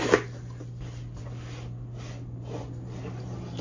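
Cardboard shipping box being opened by hand: a short, loud scrape as the flap comes open just after the start, then soft cardboard rustling and sliding as the boxed kits are drawn out.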